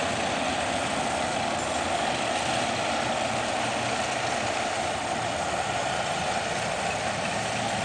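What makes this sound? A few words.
skid steer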